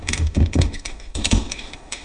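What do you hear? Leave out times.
Small flathead screwdriver prying and wiggling a steel sprocket off an electric motor's shaft: irregular metallic clicks and scrapes, a few sharper clicks standing out.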